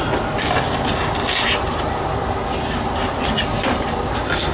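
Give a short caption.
Masking tape being peeled and picked off a painted plastic model hull with tweezers: scattered small crinkles and clicks of the tape and the tweezer tips.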